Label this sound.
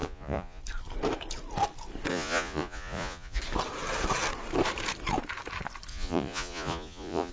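chewing ice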